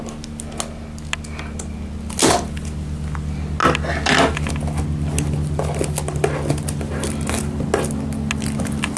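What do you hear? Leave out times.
Plastic shrink wrap on a cardboard booster-bundle box being cut with scissors and peeled off.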